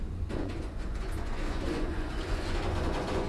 Stevenson Ranch, CA, USA - Elevator Journey into Womb-like Corridor
Olympus LS10/ Soundman OKMII - some corrective EQ with Flux Epure-II